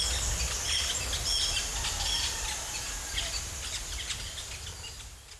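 Many small birds chirping over a low steady rumble, fading out near the end.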